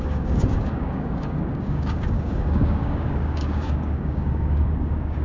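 Steady rumble of traffic on the bridge, with a few sharp clicks of a knife chopping pilchards for chum on the concrete ledge.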